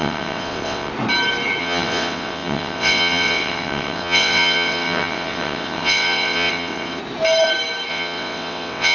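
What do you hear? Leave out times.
Baldwin 2-8-0 steam locomotive moving slowly past.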